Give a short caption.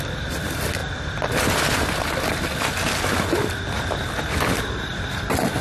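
Rustling of a plastic bag being rummaged through by hand, with a few sharp clicks and knocks as things are handled.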